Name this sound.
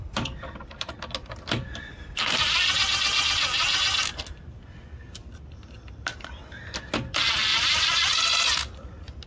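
impact wrench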